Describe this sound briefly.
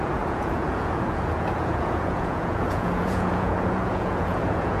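Steady rumble of distant city traffic.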